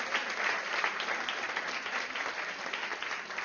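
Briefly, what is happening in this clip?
Audience applauding at the close of a speech.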